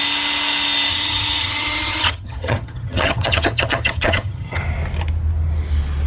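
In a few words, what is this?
cordless drill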